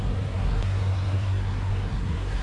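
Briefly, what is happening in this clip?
Boat engine running steadily at trolling speed: a constant low drone under the rushing noise of the wake and wind.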